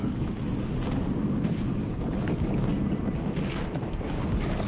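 Dog sled runners sliding and scraping over a packed snow trail, with wind noise on the microphone, a steady noisy sound. Two short squeaks near the end.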